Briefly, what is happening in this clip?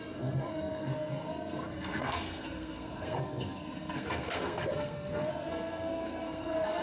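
JCB backhoe loader working: the engine runs under load with a steady, slightly wavering whine as the backhoe arm digs and lifts soil, and several sharp knocks and clanks from the bucket digging.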